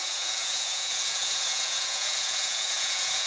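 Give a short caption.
Sawmill band saw running with a steady high whine while its blade rips lengthwise through a log.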